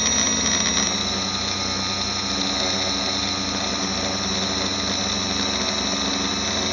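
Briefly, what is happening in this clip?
Quadcopter's four brushless outrunner motors (Suppo 2212 1200kv) spinning 8x4.5 GemFan propellers, recorded by a camera mounted directly on the frame: a loud, steady buzz with a high whine.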